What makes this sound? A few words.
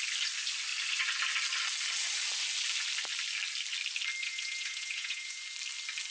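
frying fish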